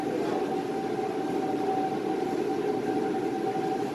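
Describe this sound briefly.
Steady machine hum with a constant mid-pitched tone running unchanged throughout, with a few faint clicks.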